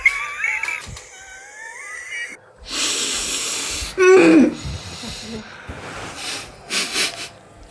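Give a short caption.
High, wavering wheezy squeaks of someone trying to hold in laughter with a mouthful of water.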